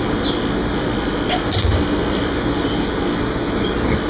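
A steady background hum with one loud thump a little under two seconds in, and a few short, faint high chirps.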